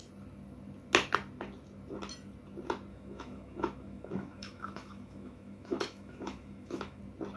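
Close-miked chewing of a mouthful of food, heard as about a dozen short, wet mouth clicks and smacks at irregular intervals.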